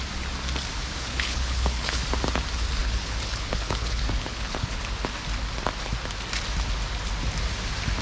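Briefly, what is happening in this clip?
Rain falling on the forest and a wet wooden boardwalk: a steady hiss with many irregular ticks of drops, over a low rumble.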